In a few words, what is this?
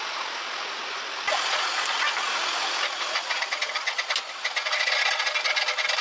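water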